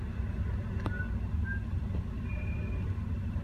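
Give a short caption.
Commuter train's bilevel coaches rolling past a grade crossing, heard from inside a car as a steady low rumble.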